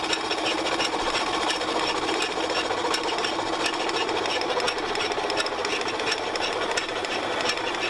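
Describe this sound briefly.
A belt-driven Brown & Sharpe No. 2 horizontal milling machine running: a steady, even mechanical clatter from its belt, stepped cone pulley and gearing.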